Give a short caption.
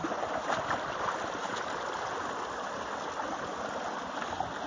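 Small rocky forest stream running steadily over stones and little cascades, a constant splashing of water.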